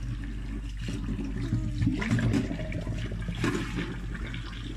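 Tap water running into a stainless steel sink and splashing over a bunch of radish leaves being rinsed and rubbed by hand, with louder splashes around the middle.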